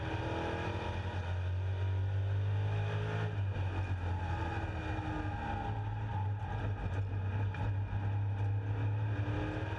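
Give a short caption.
Street stock race car engine running hard at racing speed, heard from inside the cockpit, its pitch rising and falling as the car accelerates and lifts.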